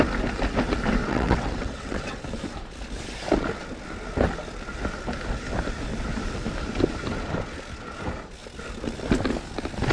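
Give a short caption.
Mountain bike riding down a slippery dirt trail: tyre noise on wet soil and a steady run of rattles and knocks from the bike over roots and bumps, with wind on the microphone.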